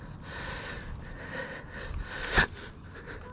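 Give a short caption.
A man's heavy breathing close to the microphone as he strains.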